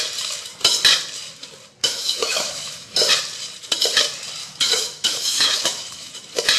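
A metal spoon stirring dry puffed rice mixture (bhel puri) in a stainless steel bowl. The spoon scrapes against the steel in repeated strokes, about one to two a second, with the puffed rice rustling as it is tossed.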